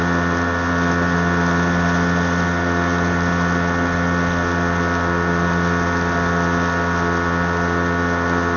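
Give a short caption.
Motorboat engine running at a steady speed, a constant many-toned drone that does not change pitch.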